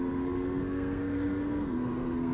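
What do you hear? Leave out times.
Track motorcycle engine under hard acceleration.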